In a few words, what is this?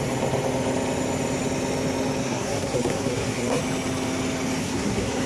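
hydraulic pump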